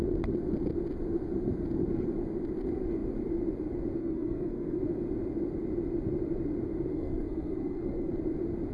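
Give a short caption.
Whitewater cascade rushing steadily through a narrow rock gorge.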